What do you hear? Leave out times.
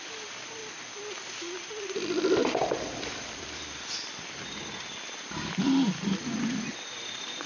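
Mountain gorilla beating its chest.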